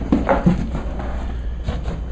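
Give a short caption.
Cardboard shipping box being opened by hand: packing tape slit with a box cutter and the flaps pulled open and folded back, giving irregular rustles, scrapes and dull thunks of cardboard.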